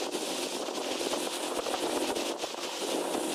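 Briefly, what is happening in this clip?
Motorboat engine running steadily under way, with a loud rush of wind and water and frequent short crackles over it.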